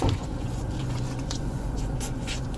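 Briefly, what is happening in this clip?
Close-up eating sounds, chewing and sipping through a straw.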